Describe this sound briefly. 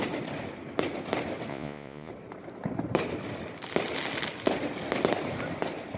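A consumer firework battery (cake) firing shot after shot.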